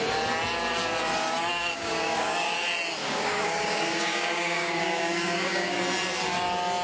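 Several racing minibikes (pocket bikes) running on the track, their small engines buzzing at high revs. The pitches of the engines overlap and rise and fall as they rev and pass.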